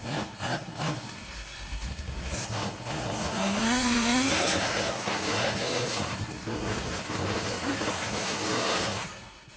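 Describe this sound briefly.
V8 engine of a tube-frame rock-bouncer buggy revving hard under load as it climbs.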